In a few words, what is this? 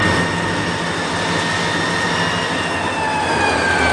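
diesel locomotive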